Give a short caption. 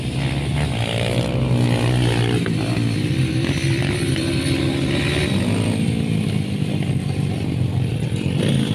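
Dirt bike engines running on an off-road practice track, revving up and easing off again and again as the bikes ride.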